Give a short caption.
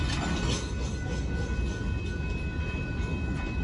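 Loaded covered hopper cars of a freight train rolling slowly past, with a steady low rumble and the clatter of wheels over the rails.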